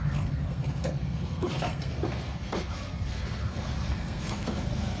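Large knife cutting a trevally fillet away from the frame on a wooden block: scattered irregular clicks and scrapes, over a steady low hum.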